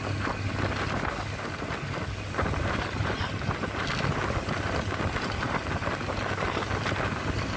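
Wind buffeting the microphone over the steady low hum of a boat's engine on open water.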